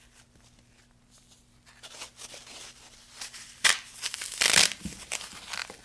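Hands crumbling baked blocks of recycled paste: soft, faint crumbling at first, then a sharp snap about four seconds in as a block is broken in two, followed by gritty crunching and crumbling.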